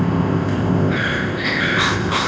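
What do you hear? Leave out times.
A crow cawing repeatedly.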